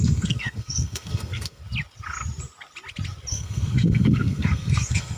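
Bulbuls calling in a run of short chirps and quick downward whistles, over a loud, uneven low rumble.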